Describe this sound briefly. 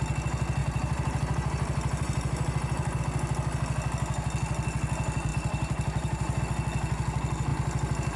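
Massey Ferguson MF-14 garden tractor engine running steadily while the tractor is driven along, with a fast even pulsing that holds the same level throughout.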